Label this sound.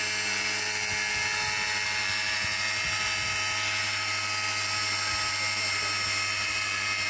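RC helicopter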